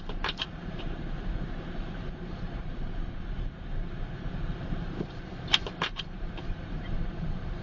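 A car driving, with a steady low rumble from the engine and tyres. There are two short runs of sharp clicks, one near the start and one about six seconds in.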